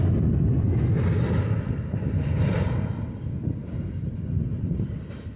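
Double-stack intermodal freight train rolling away on the rails, a low rumble of wheels and cars with passing swells of hiss, fading as the tail end recedes.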